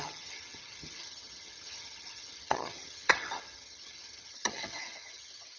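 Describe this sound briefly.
Noodles, vegetables and chicken stir-frying in a non-stick frying pan: a steady sizzle that slowly fades.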